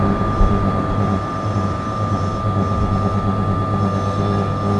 Köln, Richmondstr. / Breitestr. - rotating signpost
signpost with rotating advertising and clock on top. interesting sounds coming out of a little hole in the post. quiet street at midnight, sundday night.
Cologne, Germany, 30 January 2011